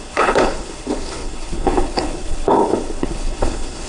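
A few faint, irregular clicks and brief soft noises over low room tone.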